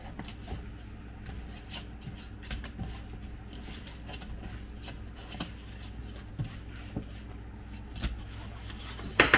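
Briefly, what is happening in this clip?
Hands mixing raw carp pieces into a dry spice marinade in a bowl: soft, scattered rubbing and light knocks over a steady low hum.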